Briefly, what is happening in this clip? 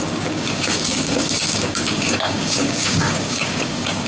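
A person chewing and biting crunchy food, with many short, irregular crunches.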